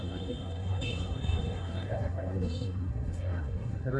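Busy street-market bustle of voices, with high-pitched vehicle horns tooting over it: one long horn note through the first half, a brighter blast about a second in, and a short toot a little before three seconds in.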